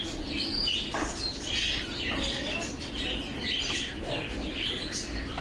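Birds chirping and twittering in quick, repeated calls.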